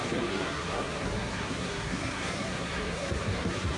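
Steady low rumble and rushing water of a motor boat on the sea, with wind on the microphone; a few low thumps near the end.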